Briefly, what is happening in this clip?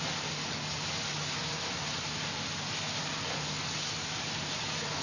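Steady low hum of a boat engine running, over an even hiss.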